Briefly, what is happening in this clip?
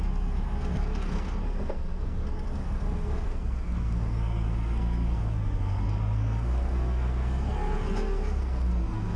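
Bobcat T650 compact track loader's diesel engine running under work, heard from inside the open-mesh cab, its pitch rising and falling as the machine drives and moves the loaded bucket.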